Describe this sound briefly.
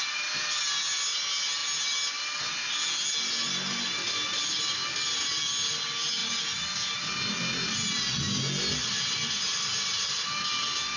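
Angle grinder running and grinding stainless steel tube, a steady whine with a grinding hiss.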